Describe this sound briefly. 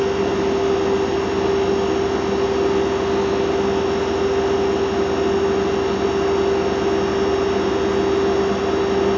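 A steady electrical hum on one held tone over a low noise, unchanging in pitch and loudness throughout.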